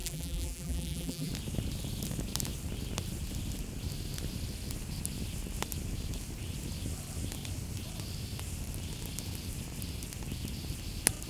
Sound effects > Natural elements and explosions
Quema eucalipto Valparaiso
Ambient. Fire burning eucaliptus.